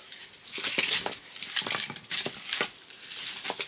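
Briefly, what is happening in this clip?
Pots and utensils being handled while cooking.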